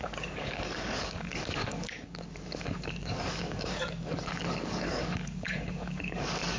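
Close-miked chewing and biting of a soft jacket potato, with wet mouth sounds and a few sharp clicks scattered through.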